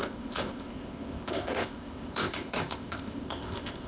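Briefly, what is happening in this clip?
Scattered clicks and taps of hand tools working on an electric guitar's control knobs and hardware.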